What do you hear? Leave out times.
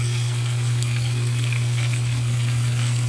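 Fish deep-frying in a pan of oil: a steady sizzle with many small crackles and pops, over a loud steady low hum.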